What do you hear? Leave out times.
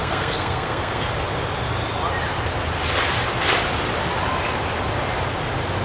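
Forest ambience: a steady high whine.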